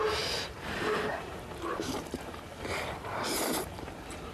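Blowing on a chopstick-load of hot ramen noodles, then slurping them in, with the loudest slurp about two-thirds of the way through.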